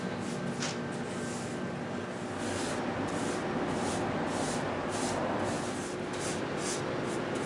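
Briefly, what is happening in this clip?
Hand rubbing along the teak frame of a chair during finishing.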